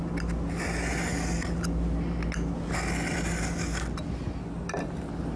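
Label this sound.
craft knife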